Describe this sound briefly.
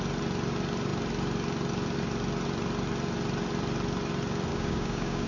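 Small gasoline engine of a gold suction dredge running steadily at constant speed and driving its water pump, with water rushing through the sluice.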